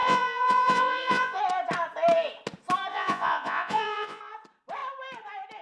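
A woman singing through a handheld megaphone, with hand claps keeping a steady beat of about two a second and a brief break about four and a half seconds in.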